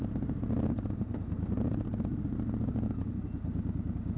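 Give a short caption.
Triumph Scrambler 1200 XC's 1200 cc parallel-twin engine running at low speed in city traffic.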